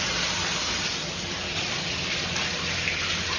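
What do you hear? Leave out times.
Kitchen tap running into a stainless steel sink, the water splashing as the sink is rinsed by hand.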